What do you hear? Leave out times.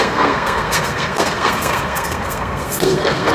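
Tennis ball struck back and forth with racquets in a rally.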